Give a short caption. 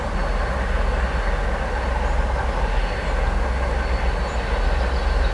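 2M62U twin-section diesel locomotive approaching under power with a train of hopper wagons, its two-stroke V12 diesel engines running in a steady low rumble.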